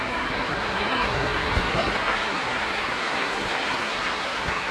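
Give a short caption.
Steady rushing wash of surf breaking on a sandy beach, with low wind buffeting on the microphone now and then.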